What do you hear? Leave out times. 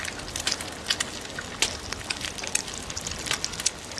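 Egg sizzling in a frying pan over a wood fire, with a fork scraping and clinking in the pan now and then and the burning wood crackling underneath: many small sharp crackles over a steady frying hiss.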